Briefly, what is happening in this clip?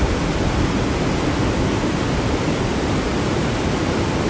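White-water rapids of a fast river rushing over rocks, making a steady, even sound like white noise.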